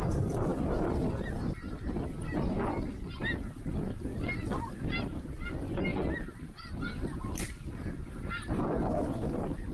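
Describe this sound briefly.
Snow geese calling continuously in a dense chorus of honks.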